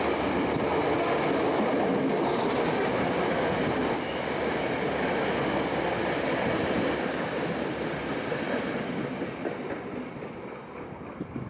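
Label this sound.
train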